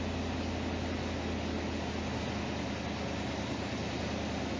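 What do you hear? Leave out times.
Ford 351 Windsor V8 idling steadily.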